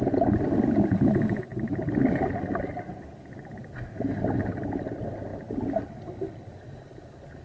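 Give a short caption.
Underwater scuba breathing.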